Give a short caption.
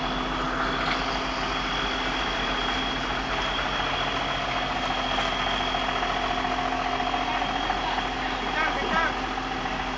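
John Deere 7505 tractor's diesel engine running steadily.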